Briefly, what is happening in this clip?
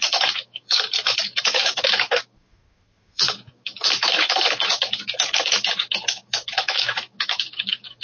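Typing on a computer keyboard.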